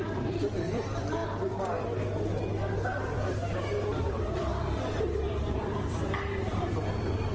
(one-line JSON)
{"title": "kosice, furca (dargovskych hrdinov)", "date": "2010-08-26 19:35:00", "description": "man explaining his theory why there must be at least 1000 pubs (krcmy) in kosice and wondering how all of 'them' survive", "latitude": "48.74", "longitude": "21.28", "timezone": "Europe/Kiev"}